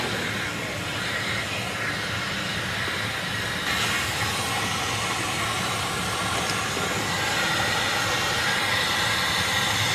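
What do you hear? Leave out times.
Steady hissing shop noise in an aircraft maintenance hangar, such as ventilation or compressed air.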